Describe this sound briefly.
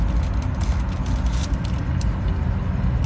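A steady low rumble inside a car, with a few faint clicks and rustles as a paper-wrapped burrito is handled and chewed.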